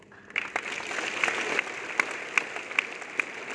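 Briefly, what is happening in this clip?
An audience applauding.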